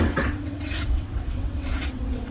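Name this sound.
knife cutting paper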